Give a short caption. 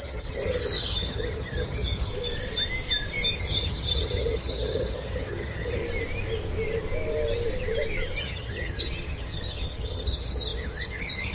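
Woodland birdsong: scattered chirps.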